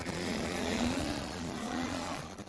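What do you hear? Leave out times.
Nitro-burning Top Fuel drag motorcycle engine running loud, its rapid firing pulses crackling as it is revved.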